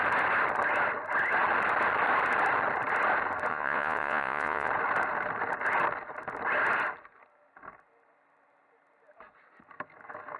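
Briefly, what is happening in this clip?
RC buggy driving hard over dirt, heard from the camera riding on it: a loud, steady rush of drivetrain and tyres throwing dirt, with many sharp clicks and knocks.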